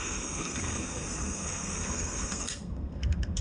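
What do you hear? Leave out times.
Handheld butane torch burning with a steady hiss while it heats the soldered joint on a typewriter's escapement dog.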